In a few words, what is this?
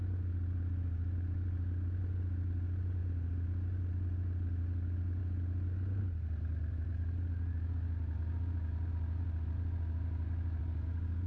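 ATV engine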